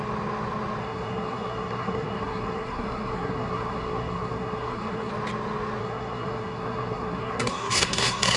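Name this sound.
MIG welder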